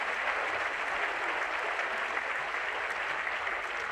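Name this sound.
applause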